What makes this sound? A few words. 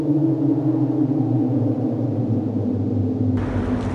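music drone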